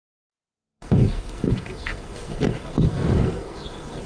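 Silent for about the first second, then handling noise from a break-barrel air rifle being taken apart on a wooden table. The metal action and wooden stock knock several times against each other and the tabletop, the sharpest knock coming about a second in, followed by a short rub.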